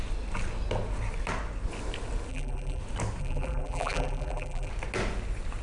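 Gloved hands squeezing and rubbing an oil-and-spice marinade into whole safi fish (rabbitfish) in a plastic bowl: irregular wet squelches, with about half a dozen sharper squishes spread through.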